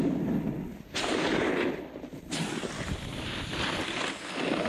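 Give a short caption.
Wind rushing over the microphone during a downhill ski run, mixed with skis scraping over packed snow, swelling in surges as the skier turns.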